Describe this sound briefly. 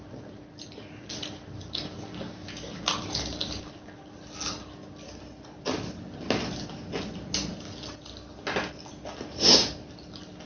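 Two people eating potato samosas dipped in tamarind chutney by hand: irregular wet chewing, bites and lip smacks.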